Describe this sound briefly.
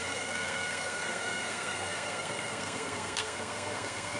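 Model paddlewheel boat driven by a 7.2-volt cordless drill motor.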